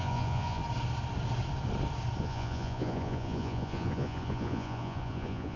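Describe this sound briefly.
Union Pacific double-stack intermodal train rolling past with steady wheel and rail rumble from the container cars.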